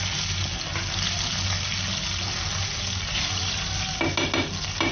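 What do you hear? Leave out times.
Garlic and sweet paprika sizzling in hot oil in a pan while a wooden spatula stirs them.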